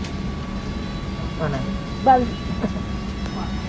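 Steady airliner cabin noise, a low even drone with a constant hum, under a few spoken words.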